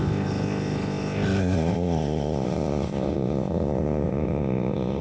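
Racing ATV engines at full throttle in a drag launch, the pitch held high and dipping sharply and then climbing again three or four times at the gear changes. The sound grows slowly fainter as the quads pull away down the track.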